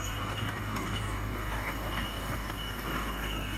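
Ride-on miniature train running along its track, the wheels clattering over the small rails above a steady low rumble.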